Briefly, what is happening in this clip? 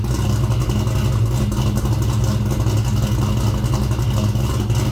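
Chevrolet Monte Carlo's engine fitted with BlackWidow Venom 300 mufflers, being started for the first time.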